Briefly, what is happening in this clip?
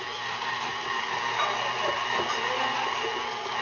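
Electric stand mixer running steadily, its flat beater churning thick cookie dough in a stainless steel bowl, with an even motor whine.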